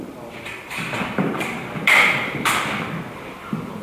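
Steel rapier blades clashing and scraping as two fencers exchange, mixed with stamping footwork on a hard floor: a handful of sharp, irregular strikes, the loudest about two seconds in with a brief ring.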